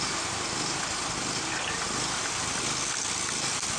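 Steady outdoor background noise with a low rumble, and a few sharp clicks near the end.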